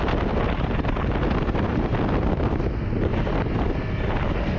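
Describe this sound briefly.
Steady wind noise buffeting the microphone of a trail motorcycle on the move, with the bike's engine running underneath.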